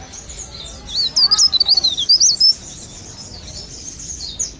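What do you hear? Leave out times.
Cikrak daun (mountain leaf warbler, the 'pare pare') singing: rapid, high-pitched twittering phrases in several bouts separated by short pauses.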